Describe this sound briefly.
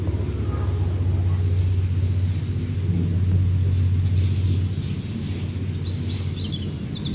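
A steady low hum with faint, scattered high chirps over it, like small birds calling in the background.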